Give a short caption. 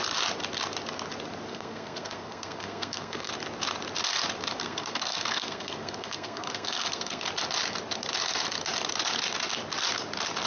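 A 5x5x5 V-Cube puzzle being turned by hand.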